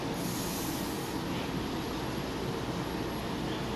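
Stationary São Paulo Metro train at the platform, doors open, its onboard equipment giving a steady hum over a low rumble, with a short high hiss about half a second in.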